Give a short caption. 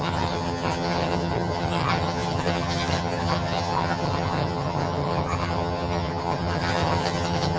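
Cabin noise of an intercity coach on the move: a steady engine and road rumble, with scattered short clicks.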